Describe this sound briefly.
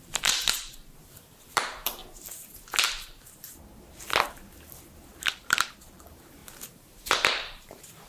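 Knuckles cracking.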